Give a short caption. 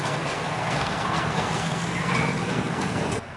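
Diesel engines of tracked amphibious assault vehicles (AAV7) running and revving as they move over sand, the pitch rising several times. The sound changes abruptly a few times as the footage cuts between vehicles.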